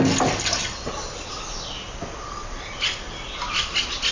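Two short knocks of kitchenware near the start, then faint bird chirps in the background.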